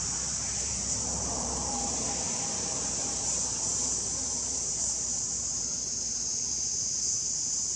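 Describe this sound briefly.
Steady, high-pitched insect chorus droning without a break.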